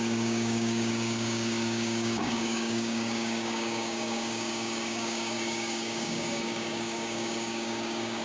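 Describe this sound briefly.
Hydraulic power unit of a Y81Q-125 scrap metal baler running with a steady hum while the main cylinder retracts and the cover door lifts.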